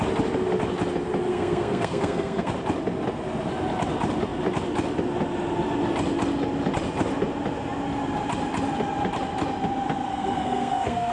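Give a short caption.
Electric commuter trains running through a station: a steady running rumble with wheels clicking over rail joints and a whine that slowly rises and falls in pitch.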